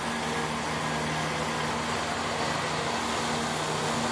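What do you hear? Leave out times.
Southern Class 171 Turbostar diesel multiple unit pulling slowly past: its underfloor diesel engines and transmission run with a steady hum, joined by wheels on the rails.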